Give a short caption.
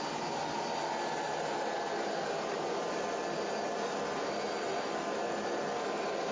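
ILIFE V50 robot vacuum running steadily across a carpet, its suction fan and brushes making an even hum while it picks up scattered buckwheat, with a few faint ticks.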